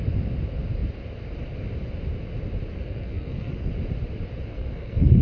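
Wind buffeting the microphone, a steady low rumble that swells louder near the end.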